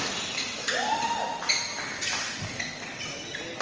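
Badminton rally: sharp cracks of rackets striking a shuttlecock about once a second, with a shoe squeaking on the court floor about a second in.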